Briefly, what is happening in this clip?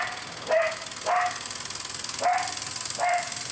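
A dog barking repeatedly, about seven short barks at uneven intervals, over a steady high-pitched hiss.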